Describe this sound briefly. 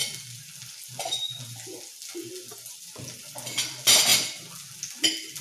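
Meat sizzling on an electric tabletop raclette grill.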